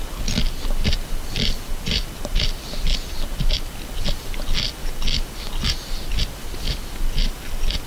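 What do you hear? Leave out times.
A person chewing raw carrot.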